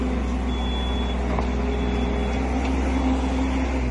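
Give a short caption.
Kobelco SK23 mini excavator's diesel engine running at working revs.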